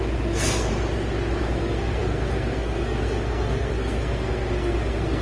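A steady low machine hum, with a short rustle about half a second in.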